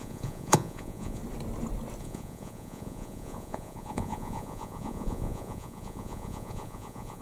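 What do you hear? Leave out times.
Low outdoor rustle and handling noise broken by several sharp clicks and knocks.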